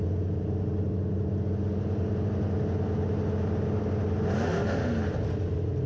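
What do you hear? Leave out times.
Demolition derby car's engine running steadily, heard loud from inside its gutted cabin.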